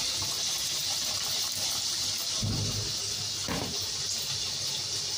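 Samosas deep-frying in hot oil in a kadhai, a faint steady sizzle. A dull thump a little before the middle and a sharp click just after it, the loudest moment.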